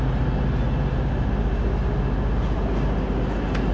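Train running with a steady low rumble.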